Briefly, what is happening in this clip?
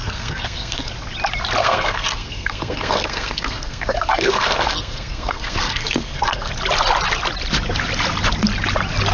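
Kayak paddling: a double-bladed paddle dipping into and pulling through calm lake water, with splashes, drips and scattered light knocks.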